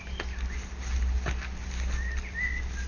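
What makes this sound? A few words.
bird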